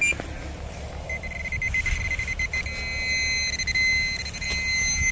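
Handheld metal-detecting pinpointer beeping, starting about a second in as rapid pulses that run together into a continuous high tone as it is worked in the dug hole, signalling metal close to the probe tip.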